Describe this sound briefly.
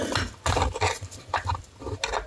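Handling noise of a printed shelf panel being pushed into place inside a small wooden model building: irregular light clicks, taps and scrapes.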